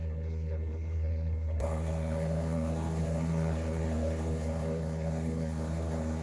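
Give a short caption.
New Holland tractor engine running steadily under load while pulling a seed drill, first heard inside the cab.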